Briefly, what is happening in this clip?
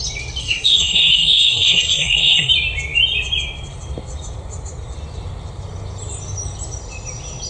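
Green woodpecker nestlings begging from the nest hole while being fed.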